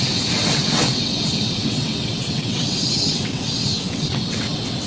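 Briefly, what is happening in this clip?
A steady chorus of summer insects chirring, with short rustles and crackles from dry garden leaves and debris being handled by hand.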